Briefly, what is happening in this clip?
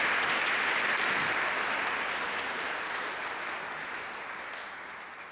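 Audience applauding.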